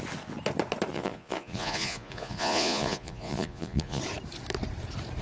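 Cardboard box being handled and slit open with a utility knife: a quick run of about six sharp clicks about half a second in, then a scratchy rasp as the blade cuts through the packing tape, with scattered taps on the cardboard.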